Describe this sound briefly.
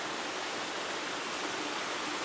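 Small waterfall cascading over rocks.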